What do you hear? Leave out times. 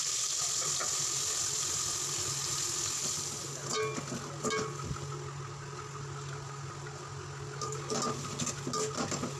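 A steady low hum under a quiet stretch.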